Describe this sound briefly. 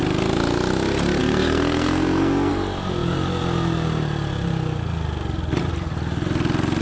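Honda motorcycle engine heard from the rider's seat while riding.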